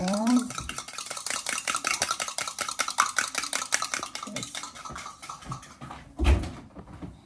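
Spoon stirring in a cup, clinking rapidly against the sides for about five seconds. A single dull thump follows near the end.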